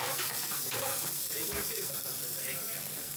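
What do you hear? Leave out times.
Lamb slices and onion sizzling steadily on a ridged, domed cast-iron Genghis Khan (jingisukan) grill pan, with a few sharp knocks and faint voices in the background.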